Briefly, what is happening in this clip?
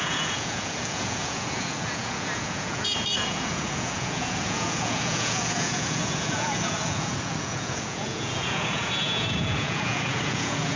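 Street traffic going by, with a few short horn toots and people talking in the background.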